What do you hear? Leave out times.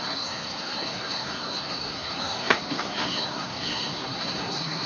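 Insects chirping in a steady, high, pulsing trill.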